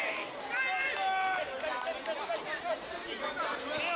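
Players and onlookers shouting and calling out during a football match, several voices overlapping, with one longer held shout about a second in.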